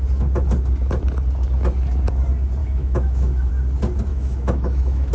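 Safari truck driving over a rough, bumpy track: a steady low rumble of engine and road with scattered knocks and rattles from the bumps.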